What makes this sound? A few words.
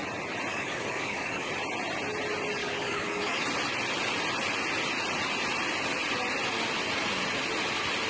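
water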